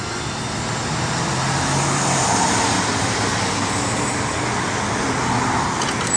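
A 2015 Ford Transit 150 shuttle van with a 3.7 L V6 drives past and away, its engine a steady low hum over tyre and road noise. Near the end other traffic passes closer and the sound gets louder, with a few sharp clicks.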